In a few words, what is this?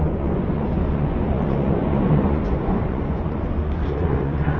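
jet aircraft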